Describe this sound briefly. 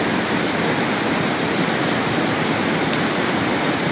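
Steady heavy rain, an even hiss with no breaks.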